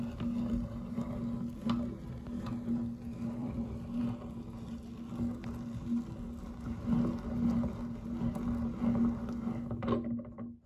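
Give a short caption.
Metal meat grinder crushing a crunchy candy bar: irregular crackling and crunching over a steady low hum.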